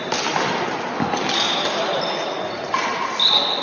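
Badminton play on a sports hall floor: a few sharp hits of racket on shuttlecock, spaced a second or more apart, with short high squeaks of sneakers on the court surface. The sounds echo in the large hall.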